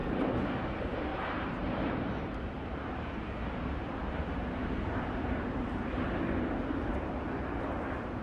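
Airbus A380's four jet engines at climb-out thrust just after takeoff: a steady, loud, deep rumbling jet noise.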